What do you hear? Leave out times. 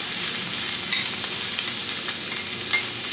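Food sizzling loudly on a teppanyaki griddle.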